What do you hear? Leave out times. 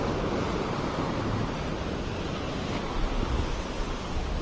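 Ocean surf breaking and washing up the beach, swelling and fading as each wave comes in, with some wind on the microphone.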